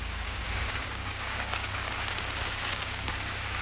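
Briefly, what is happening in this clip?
Car tyres rolling slowly over dirt and gravel.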